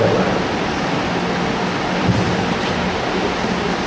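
A steady hiss with a faint low hum running under it. There is one soft knock about halfway through.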